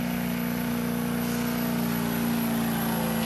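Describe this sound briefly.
A Ford Super Duty pickup's turbo diesel runs at high revs under heavy load while dragging a pulling sled, with a high turbo whistle over the engine.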